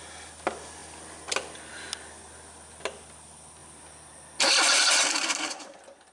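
Starter cranking a Kohler Command twin-cylinder engine in a short burst about four seconds in that winds down, then cranking again right at the end, after a few faint clicks. The engine is being spun over with an in-line spark tester on one plug lead to check for ignition spark.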